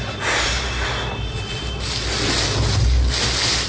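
Rustling and handling noises as a shopping bag and its contents are handled, with a low bump about three seconds in.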